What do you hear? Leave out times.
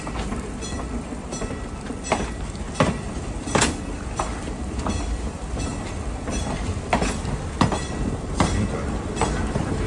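Passenger cars of a train rolling past at low speed, the wheels clicking irregularly over the rail joints.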